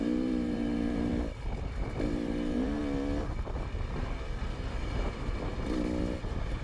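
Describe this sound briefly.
Dirt bike engine revving up in short repeated bursts as the throttle is worked along a trail, over a steady low rumble.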